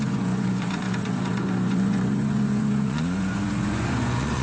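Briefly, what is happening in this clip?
A 1954 Evinrude Fleetwin 7.5 hp two-cylinder two-stroke outboard runs in a test tank. The throttle is worked down and back up several times, so engine speed falls and rises again, and it picks up quickly each time.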